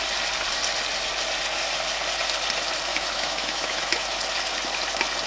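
Pork and pak choi stir-fry sizzling steadily in a frying pan, with small scattered crackles.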